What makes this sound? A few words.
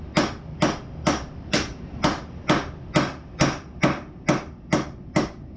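hammer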